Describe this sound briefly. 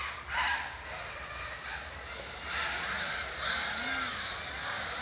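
FPV racing quadcopters flying the course, their motors whining in many short rising-and-falling swells of pitch over a steady rushing hiss.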